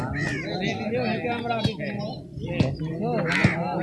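Background chatter of several men talking at once, none close by, with a couple of short harsh calls rising above it.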